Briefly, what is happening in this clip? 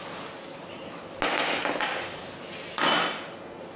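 Kitchen clatter: a handful of sharp knocks and clinks of dishes and utensils.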